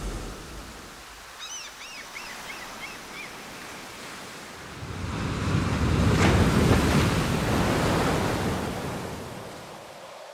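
Ocean surf breaking against sea cliffs, a steady wash of water that fades, swells again in the middle and dies away near the end. A short run of high chirps comes about one and a half seconds in.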